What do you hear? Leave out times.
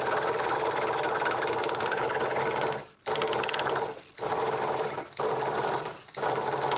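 Craftsman 22-inch scroll saw running with its blade cutting through a thin wooden blank, a steady mechanical chatter like a sewing machine.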